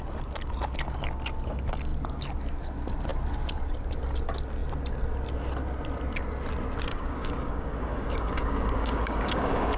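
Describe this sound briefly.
Close-miked sucking and chewing as spicy snails are eaten from their shells, with many small wet clicks and smacks.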